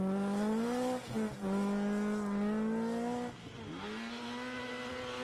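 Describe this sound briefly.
Ford Escort Mk II rally car engines revving hard on a stage, the pitch climbing and dropping again and again with throttle lifts and gear changes.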